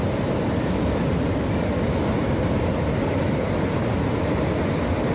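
Heavy surf breaking along an open ocean beach: a steady, deep roar of waves, broken by a brief moment of silence near the end.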